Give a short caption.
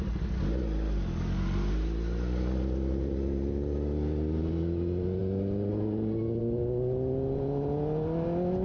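Kawasaki Ninja ZX-10R inline-four engine running under the rider.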